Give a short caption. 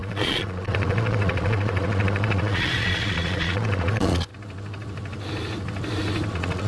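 Metalworking lathe running with the chuck spinning, cutting a steel chuck adapter, a steady machine hum.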